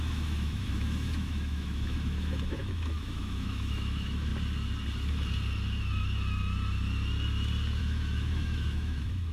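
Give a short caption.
ATV engine running as it is ridden.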